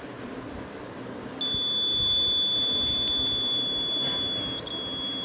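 Piezo buzzer of a one-transistor (BC547) wire-break alarm sounding a steady high-pitched tone. It starts about one and a half seconds in, when the thin trip wire is cut and the alarm is triggered, and wavers briefly about four and a half seconds in.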